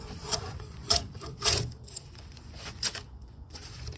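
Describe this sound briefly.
Repeated rough scraping strokes of a drawknife stripping bark from a log.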